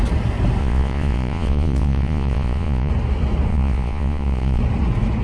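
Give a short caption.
2003 VW Beetle GLX with a 1.8-litre turbo engine and automatic gearbox, heard from inside the cabin while driving on the road.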